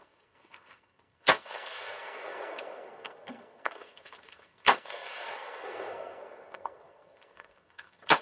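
A Yankee Hill Machine YHM-15 AR-15 carbine fired three times as slow aimed shots, about three and a half seconds apart. Each sharp crack is followed by a long echo that dies away over about two seconds.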